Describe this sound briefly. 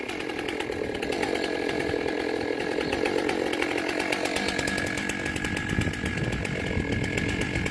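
Gas chainsaw cutting through a box elder burl log, the engine running steadily under load.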